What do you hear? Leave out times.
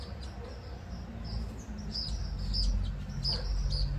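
Small birds chirping and twittering in quick, high-pitched notes over a low steady rumble.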